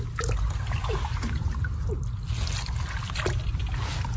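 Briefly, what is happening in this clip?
Shallow rice-paddy water sloshing and splashing as a person wades through it and dips a plastic box and a bamboo fish trap.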